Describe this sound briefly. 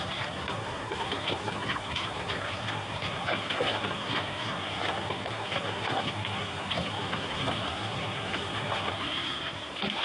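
Water lapping and trickling against a small sailboat's hull, with many small irregular clicks and knocks throughout.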